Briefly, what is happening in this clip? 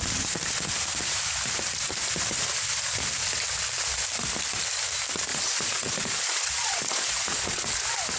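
Rain falling on pooled water and wet ground: a steady hiss dotted with many small drop ticks.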